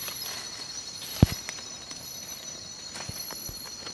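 Steady high-pitched insect chorus with short, high chirps repeating about once a second. A single sharp click comes about one and a half seconds in, and a couple of faint ticks follow near the end.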